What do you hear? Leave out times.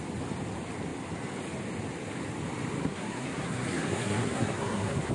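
Ocean surf washing onto the beach, a steady rush of breaking waves, with wind buffeting the microphone.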